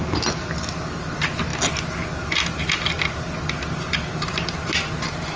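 Small metal screws and fittings clinking and clicking as they are handled and fitted by hand into a plastic enclosure: a scatter of light taps, with one sharper click about five seconds in.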